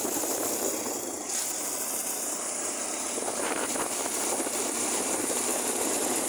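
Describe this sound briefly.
Motorcycle running on the move.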